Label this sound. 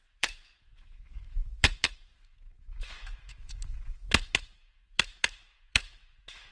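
pistol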